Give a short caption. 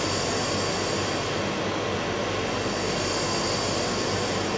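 Electric motor running steadily with a constant hum.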